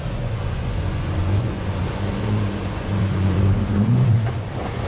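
Four-wheel drive's engine running steadily under load on an off-road track, its pitch rising briefly about four seconds in as it revs.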